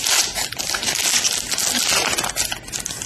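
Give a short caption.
Foil wrapper of a trading-card pack crinkling and tearing as hands pull it open.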